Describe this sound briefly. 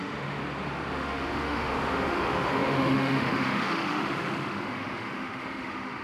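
A motor vehicle driving past.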